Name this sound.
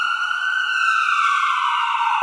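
siren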